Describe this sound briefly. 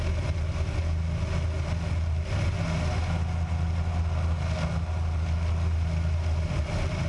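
Kitfox light aircraft's engine and propeller running steadily in flight, with wind rushing over the camera mounted outside under the wing.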